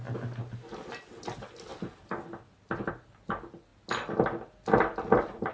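Irregular knocks and clicks of an electric drill's metal gearbox housing being handled and fitted onto the drill body, some with a short metallic ring, as the reassembled two-speed gear mechanism is tried by hand.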